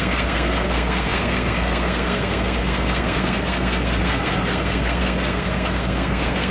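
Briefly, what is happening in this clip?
A steady low hum with a fast, even pulsing hiss over it: a small motor or fan running.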